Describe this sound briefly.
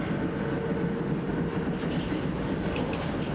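Ride inside a ČKD Tatra KT8D5R.N2 articulated tram under way: steady rumble of wheels on rails with clicks over rail joints.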